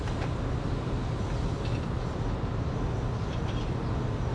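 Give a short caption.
A steady low machine drone throughout, typical of a tire-service truck's engine or compressor running.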